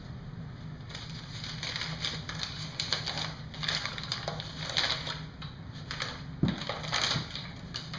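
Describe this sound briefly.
A crumpled sheet of paper being pulled open and unfolded by hand, crinkling and crackling in short irregular bursts.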